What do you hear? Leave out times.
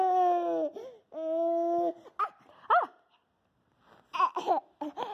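Baby laughing.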